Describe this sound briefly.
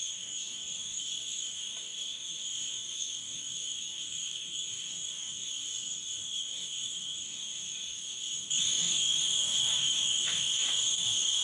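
Steady, shrill chorus of forest insects.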